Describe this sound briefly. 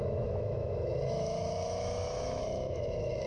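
Exhaust of a cammed Chevrolet Camaro SS V8 through an MBRP aftermarket exhaust, heard right at the rear bumper while the car is driven: a loud, steady exhaust drone.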